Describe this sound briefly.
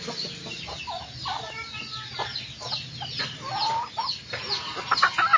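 Free-range village chickens (ayam kampung), hens and a rooster, clucking in short repeated calls that come in clusters, with high thin chirps running throughout.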